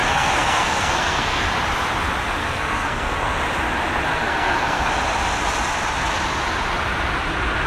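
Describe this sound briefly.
Airbus A350-900's Rolls-Royce Trent XWB jet engines making a steady rushing noise as the airliner rolls out after landing on a wet runway, slowly easing as it decelerates.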